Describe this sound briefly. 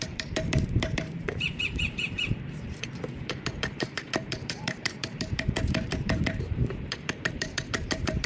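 Hatchet chopping and shaving a wooden stick on a chopping stump.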